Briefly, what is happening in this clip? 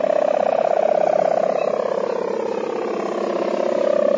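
A sowangan, the hummer fitted to a flying gapangan kite, droning in the wind.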